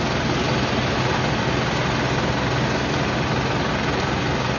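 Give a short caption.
A steady, unchanging mechanical hum of an idling engine.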